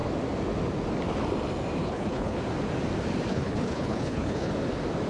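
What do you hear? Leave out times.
Steady rush of wind buffeting the microphone and river water from a boat under way.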